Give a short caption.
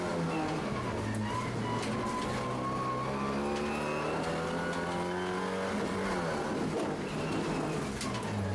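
Alfa Romeo 75 race car's engine heard from inside the cabin under hard driving, its pitch rising and falling again and again as it is revved out and shifted through the gears, with a couple of sharp drops in revs for braking or downshifts.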